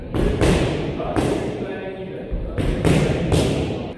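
Boxing gloves punching heavy bags and pads, several irregular thuds.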